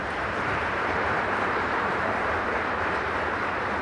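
Crowd applauding, a steady spell of clapping.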